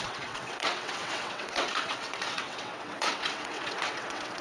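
Foam packing blocks being cut and pulled apart at their taped seam: a few sharp clicks and scrapes over a steady background hiss.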